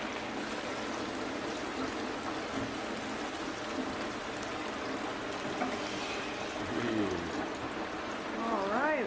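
Hot peanut oil sizzling steadily in a Masterbuilt electric turkey fryer as the deep-fried turkey is raised out in its basket and drains over the pot. A voice comes in over it near the end.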